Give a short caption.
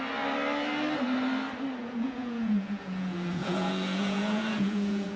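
Rally car engines at full throttle. First a Citroën Saxo rally car revs up steadily through the gears.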